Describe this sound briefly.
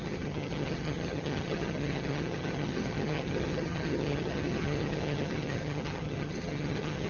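Freight train flatcars rolling past: a steady rumble of steel wheels on rail with clickety-clack over the rail joints.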